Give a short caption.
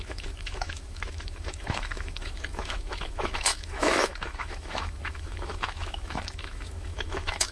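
Close-up eating sounds of wide flat mianpi noodles in sesame sauce.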